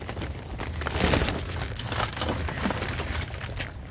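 Potting soil being dropped into and pressed by hand into a plastic seed-starting cell tray: soft, scattered rustling of soil against the plastic.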